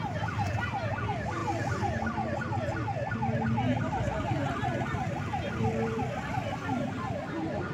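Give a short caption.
Emergency-vehicle siren in a fast yelp.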